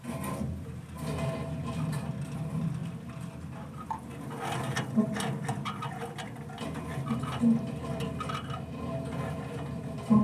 bed frame installation, Istanbul
installation made from junk found at an abandoned house on Bugazada. Object were moved in the space by Muharrem and John.
Gönüllü Cd, Burgazada, Turkey, 22 February, 15:12